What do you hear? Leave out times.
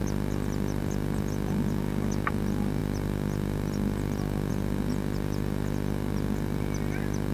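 Steady electrical hum with many overtones from the nest-box camera's audio, under faint high ticking.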